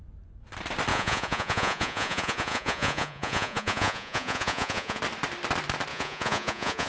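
Long strings of Chinese firecrackers going off in a dense, rapid crackle of bangs, starting about half a second in.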